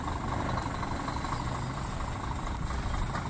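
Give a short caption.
Scania tractor unit's diesel engine running at low revs as the truck, hauling a three-trailer tritrem tank combination, creeps forward and grows louder as it draws near.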